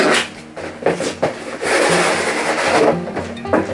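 Yellow snap-off box cutter slitting the packing tape on a cardboard shipping box, with a sharp rasp under half a second in and a few short scrapes after it. Then cardboard scraping and rustling for about a second and a half as the box is opened.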